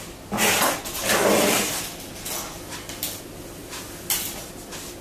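Handling noises from hands working on a hairstyle: two scraping, rustling bursts about a half and one and a half seconds in, then a few light clicks.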